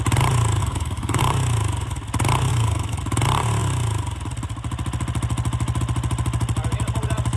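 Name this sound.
motorcycle engine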